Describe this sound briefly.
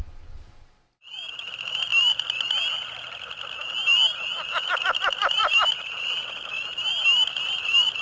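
Leopard frog calling.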